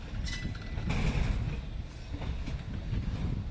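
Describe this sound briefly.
Passing rake of old passenger coaches converted into NMG automobile-carrier wagons, their wheels rolling on the rails in a steady heavy rumble. Irregular sharp clacks come from the wheels over rail joints, with a few brief high squeaks.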